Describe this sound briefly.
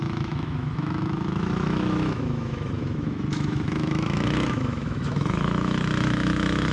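Small CycleKart engines running around a dirt track, their pitch rising and falling as the karts accelerate and slow for the corners.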